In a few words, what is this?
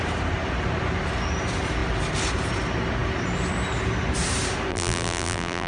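machine hum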